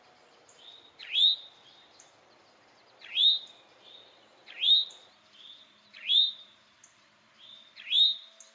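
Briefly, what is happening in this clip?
Male eastern towhee giving its alarm call.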